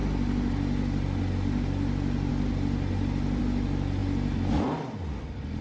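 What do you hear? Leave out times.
Honda CBR1000RR-R SP's inline-four engine is started: a brief crank.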